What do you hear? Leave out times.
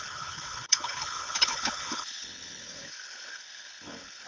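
A 100 mm face mill on a CNC vertical machining centre cutting across a rusty steel block.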